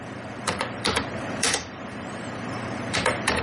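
Computer keyboard keys being typed: a handful of separate keystroke clicks, then a pause of about a second and a half, then another quick run of keystrokes, as a short command is typed.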